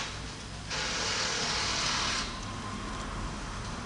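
Fingers working through thick, coiled afro hair, rustling it as sections are stretched and released for detangling: two long hissing rustles, the second ending about two and a half seconds in.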